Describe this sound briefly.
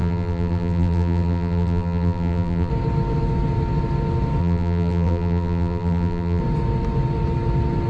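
Steady cabin noise of a jet airliner taxiing after landing, heard from inside the cabin: a low engine rumble with a constant hum.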